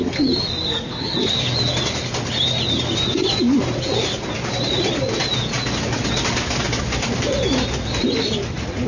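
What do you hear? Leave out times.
Caged domestic pigeons cooing again and again.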